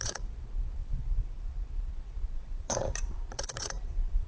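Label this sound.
air rifle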